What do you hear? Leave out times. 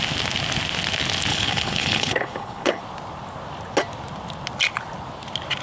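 Diced bacon and potato sizzling in a Dutch oven.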